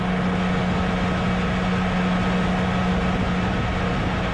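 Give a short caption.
Two-stroke engine of a 1979 Scorpion TKX 440 Whip snowmobile running under way.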